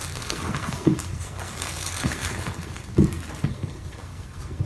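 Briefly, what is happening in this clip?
Maltese puppies scrabbling and pattering about on a crinkly paper floor covering, with scattered rustling and scratching as one tugs at a plush toy.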